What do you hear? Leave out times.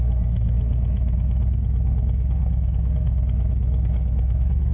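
Harley-Davidson touring motorcycle's V-twin engine running close by, just after starting.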